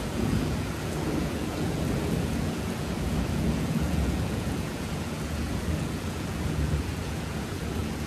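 Thunder rumbling low and continuous, swelling slightly about half a second in, over the steady hiss of rain.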